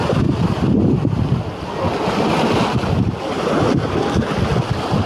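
Wind buffeting the microphone in irregular low rumbles, over the steady hiss of sea waves.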